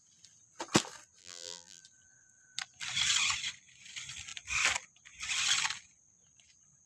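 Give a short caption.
Small electric toy RC off-road buggy's motor and gears whirring in short throttle bursts, about eight in all, as it drives over dirt and climbs a log.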